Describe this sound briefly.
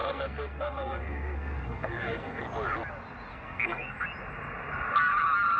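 The speaker of a Xiegu X6100 HF transceiver being tuned up the 20-metre band. Static and hiss carry single-sideband voices that come and go, with now and then a brief whistling tone.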